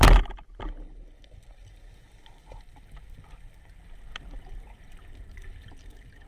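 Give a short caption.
Underwater sound from a diver's camera housing: faint clicking and crackling over a low water hiss.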